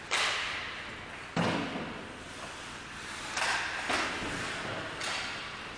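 A series of five sharp thuds that echo in a large hall, spaced irregularly a second or two apart. The first two are the loudest.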